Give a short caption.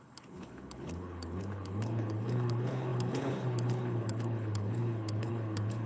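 Car engine revved by foot on the gas pedal, heard from the driver's footwell.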